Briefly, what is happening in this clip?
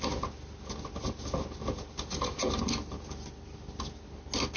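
Screwdriver tightening the terminal screws of a new wall outlet down on looped wires: scattered small metal scrapes and clicks.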